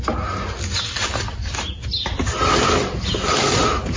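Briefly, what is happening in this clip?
Rear wheel of a motorcycle on a paddock stand spun by hand.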